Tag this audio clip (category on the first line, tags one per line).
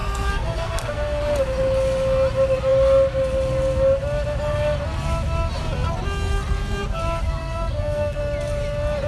Soundscapes > Nature
Kanchanaburi
insects
crickets
ambient
nature
soundscape
Thailand
sao
peaceful
natural